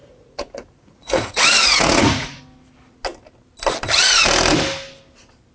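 Cordless drill/driver with a 10 mm socket running bolts down, in two short runs of about a second each, its motor pitch rising as it spins up and falling as it stops. Light clicks come between the runs.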